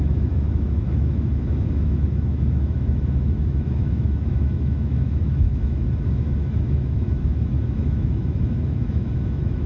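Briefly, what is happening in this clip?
Cabin noise of a Boeing 737-700 during the takeoff run and climb-out: the steady, deep rumble of the CFM56-7B turbofans at takeoff thrust mixed with rushing air, with faint steady whining tones above it.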